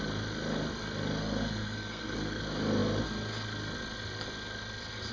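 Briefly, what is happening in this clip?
Benchtop milling machine running at about 1500 RPM, its cutter taking a slow, light finishing pass through an aluminum blank. A steady motor hum with a constant high tone and the rough noise of the cut.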